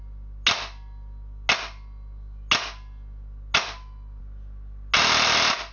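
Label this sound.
airsoft gun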